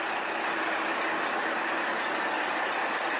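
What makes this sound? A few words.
diesel railcar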